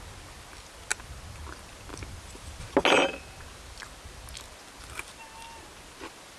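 Metal spoon clinking and scraping against a ribbed glass plate of stew, loudest in one sharp clink about halfway through, with a few lighter taps around it.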